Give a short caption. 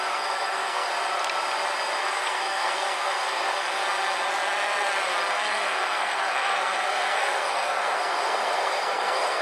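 DJI Phantom quadcopter's four electric motors and propellers whining steadily as it hovers and flies.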